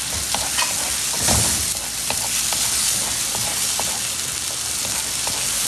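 Tomato pulp sizzling in hot oil with sautéed onions in a non-stick frying pan, stirred with a wooden spoon that clicks and scrapes against the pan. The sizzle swells about one and a half seconds in.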